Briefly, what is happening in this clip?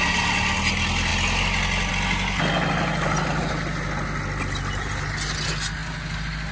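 Komatsu D20P bulldozer's diesel engine running steadily.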